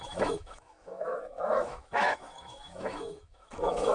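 Dogs and a wolf at play, giving short growls and barks in several irregular bursts, the loudest about two seconds in.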